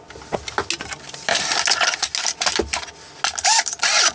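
Cordless drill being handled as a bit is fitted into its keyless chuck: a run of sharp clicks and rattles, with a short burst of the drill's motor about four seconds in.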